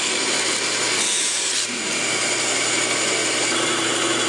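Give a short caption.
Band saw running and cutting through a thick block of wood, slicing a thin slab off it. The sound is a steady, loud sawing hiss over the motor's hum.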